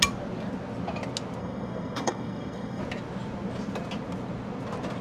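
Kitchen clatter of metal utensils and bowls at a noodle stall: a run of sharp clinks and knocks, the loudest about a third of half a second in, then scattered ones every second or so, over a steady background hum from the steaming noodle cooker.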